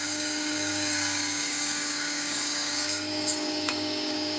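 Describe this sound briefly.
Table saw running and ripping boards, a loud steady machine sound that shifts briefly as cuts start and end.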